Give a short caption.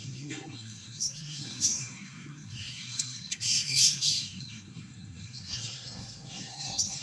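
A cat chewing and crunching pieces of small fish with their bones, close to the microphone: quick runs of crisp, wet crunches that come and go in bouts, over a steady low background rumble.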